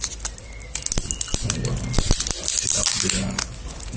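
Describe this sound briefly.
Clear plastic wrapping around a stack of cards crinkling and tearing as hands work it open, in repeated rustling bursts.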